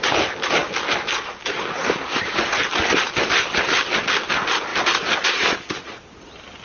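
Dry feeder groundbait being stirred and mixed by hand in a bucket: a quick, continuous crunchy rustling that stops about five and a half seconds in.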